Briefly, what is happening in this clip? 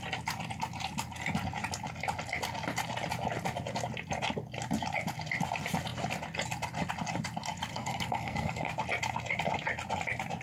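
A dog eating wet chicken-and-rice food out of a plastic tub: a fast, continuous run of licking, smacking and chewing, with the tongue and teeth clicking against the plastic.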